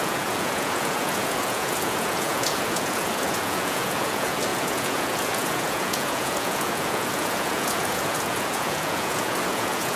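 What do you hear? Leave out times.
Steady rain falling on a window pane: an even hiss with a sharper drop tick now and then.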